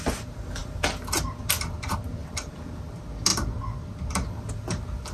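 About a dozen light clicks and taps at irregular intervals, from small pieces of broken plastic being handled, over a low steady hum.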